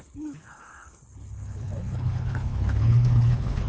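Safari vehicle's engine running with a low steady hum that swells in after about a second and grows louder. There is a brief voice sound near the start.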